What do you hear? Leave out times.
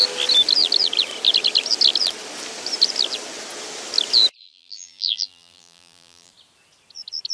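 Birdsong.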